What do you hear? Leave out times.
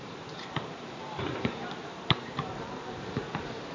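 Basketballs bouncing on a hard outdoor court.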